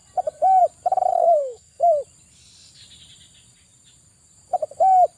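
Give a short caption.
Spotted dove cooing.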